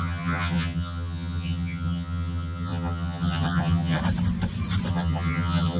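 A pen writing on paper: faint scratching strokes as a word is written out by hand.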